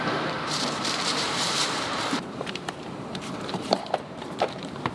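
Steady factory machine noise with a hiss, cut off about two and a half seconds in. After it come soft knocks and clicks as gloved hands handle and stack moulded silicone containers on a steel table.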